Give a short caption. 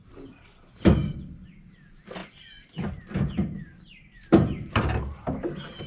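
Bendix Tru-Flo 550 air compressor being worked out of an International DT466E engine's front cover.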